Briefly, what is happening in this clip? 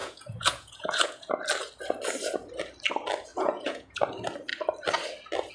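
Close-miked wet chewing and lip-smacking of a mouthful of tam sua, a spicy salad with soft rice noodles and fresh greens.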